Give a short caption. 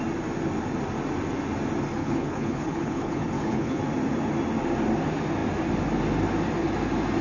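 Road traffic on a multi-lane road: a steady wash of passing cars that grows slowly louder.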